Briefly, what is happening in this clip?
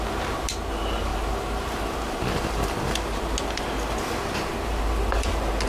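Small metal clicks and taps from handling the BMW ignition's Hall-effect trigger plate and a small hand tool during reassembly: about a dozen sharp, irregular clicks.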